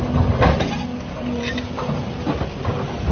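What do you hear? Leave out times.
Heavy diesel construction machinery running steadily, with repeated knocks and thuds scattered through it.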